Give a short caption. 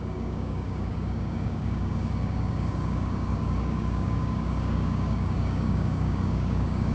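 New York City subway train rumbling along the tracks, growing steadily louder as it approaches.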